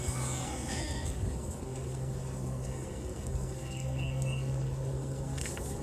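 Pond water sloshing and trickling as a drowned beaver and a steel trap are lifted and handled in muddy water, over a steady low hum. Three short high chirps come about three and a half seconds in.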